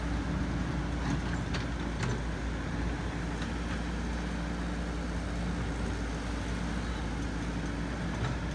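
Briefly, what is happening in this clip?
Diesel engine of a Caterpillar E120B hydraulic excavator running steadily under load as the machine digs and swings.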